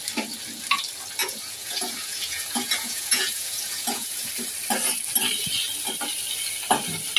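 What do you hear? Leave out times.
Sliced onions, green chillies and garlic sizzling in hot oil in a kadai, with a spoon scraping and clicking against the pan as they are stirred.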